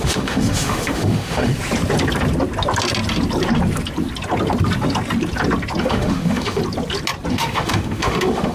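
Small waves lapping and slapping against the hull of a small open boat, with wind noise on the microphone and a few sharp knocks.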